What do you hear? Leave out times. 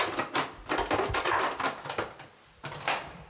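Clicks and knocks as an electric food processor is set up and plugged in.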